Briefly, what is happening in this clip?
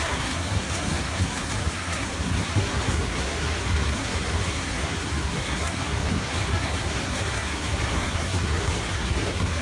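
Heavy thunderstorm rain pouring steadily.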